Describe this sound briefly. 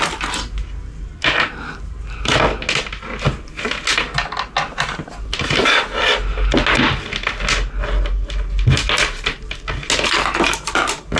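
Handling noise of wires, test leads and crocodile clips being sorted and connected on a desk: irregular clicks, knocks and rustling, with several sharper clacks.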